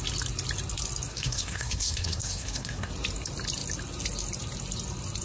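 Garden-hose water forced through the pressure port of a twin-pipe jet ejector, welling out of the other port and dripping and splattering in a quick, irregular patter, over a steady low hum.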